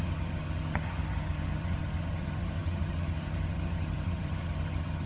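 Steady low electrical hum, a buzz of several unchanging low tones over faint hiss, with one faint click about a second in.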